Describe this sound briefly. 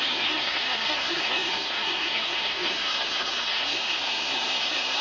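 iRobot Roomba 530 robot vacuum running on carpet: a steady whir of its motors with a thin whine over it.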